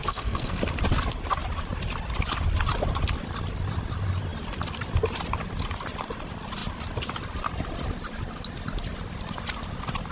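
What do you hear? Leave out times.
Close-miked chewing and eating: many irregular wet mouth clicks and smacks as meat curry and rice are bitten and chewed.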